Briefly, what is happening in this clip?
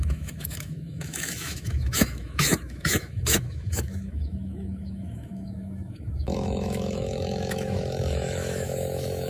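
Aluminium foil crinkling and crackling as a foil packet of grilled food is pulled open, with sharp crackles over a low rumble.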